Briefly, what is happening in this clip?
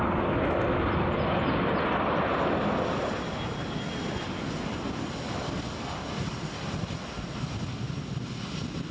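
Jet airliners, among them a McDonnell Douglas MD-11 and a DC-9, taking off one after another with a loud engine roar.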